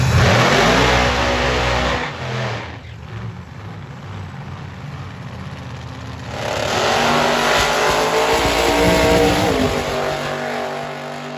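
Drag-racing car engines at full throttle, cutting off about two seconds in. A second loud run of engine noise starts about six and a half seconds in, then drops in pitch and fades away.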